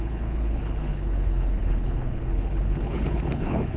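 Steady low rumble of car engine and road noise heard from inside a moving car, with a few faint clicks about three seconds in.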